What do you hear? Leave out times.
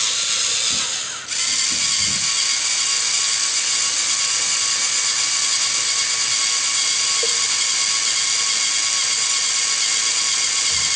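LEGO Mindstorms NXT servo motors running, a steady high-pitched whirring gear whine as the robot drives its lifting mechanism.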